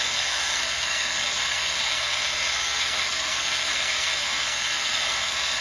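A steady low hum with an even hiss over it, unbroken and unchanging: a running background source, with no flute notes played.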